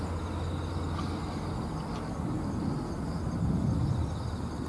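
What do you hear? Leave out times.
A man gulping a drink from a stainless steel bottle.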